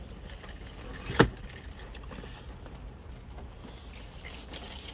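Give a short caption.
Steady low rumble inside a car cabin.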